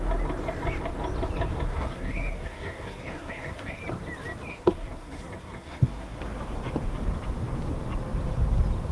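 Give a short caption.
A narrowboat's diesel engine running with a steady rapid chug under the boat, with wind rumble on the microphone.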